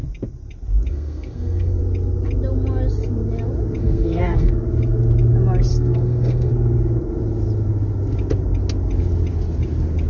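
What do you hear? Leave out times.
Car driving, heard from inside the cabin.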